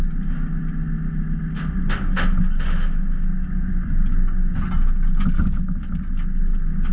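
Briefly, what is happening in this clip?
Hitachi EX22 mini excavator's diesel engine running steadily while working its hydraulic log splitter.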